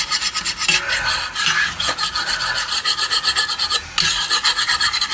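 Metal spoon scraping and stirring against the bottom of an enamelled Dutch oven in quick, repeated rasping strokes, with a short pause about three and a half seconds in. The spoon is working the browned bits (fond) off the pot's bottom among the onions and sausage.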